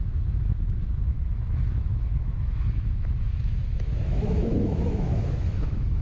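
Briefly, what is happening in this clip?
Wind buffeting the microphone.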